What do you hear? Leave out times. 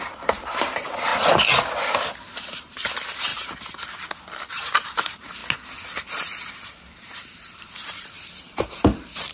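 Cardboard packaging handled by hand.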